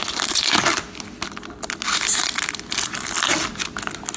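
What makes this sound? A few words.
foil wrapper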